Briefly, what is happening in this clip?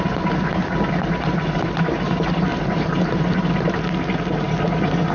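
Metal spatula scraping and clinking against a large metal baking tray as slices of cake are lifted out, scattered sharp clinks among softer scrapes, over a steady low background noise.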